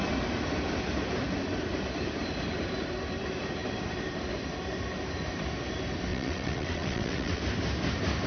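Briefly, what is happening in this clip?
A long freight train of covered hoppers, boxcars and tank cars rolling past close by, with a steady rumble and the wheels clacking over the rail joints.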